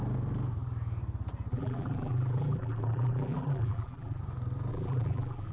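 Honda ATV engine running steadily as the quad rides along a dirt trail. Its note drops and quietens about three and a half seconds in as the throttle eases off.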